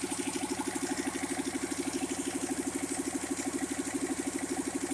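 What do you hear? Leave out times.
2005 Cummins ISC-285 8.3-litre inline-six diesel engine running steadily during its test run, a fast, even diesel clatter. It gets slightly quieter in the later part.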